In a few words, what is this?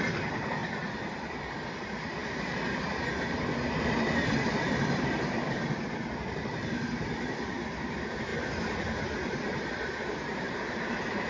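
train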